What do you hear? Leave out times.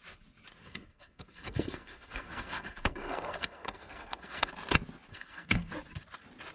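Gloved hands working a silicone intercooler charge pipe onto its fitting: scattered scraping, rubbing and short knocks.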